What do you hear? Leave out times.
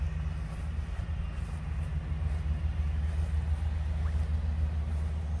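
Steady low background rumble.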